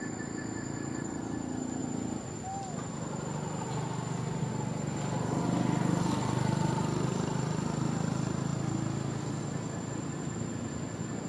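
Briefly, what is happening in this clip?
Outdoor ambience: a steady high-pitched insect drone over a low background rumble, with a few faint short chirps.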